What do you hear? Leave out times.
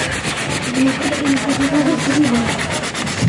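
Felt-tip marker scratching back and forth on notebook paper in quick strokes while colouring in.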